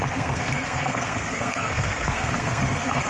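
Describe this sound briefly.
Sugar syrup boiling in a stainless steel pot, a faint steady bubbling.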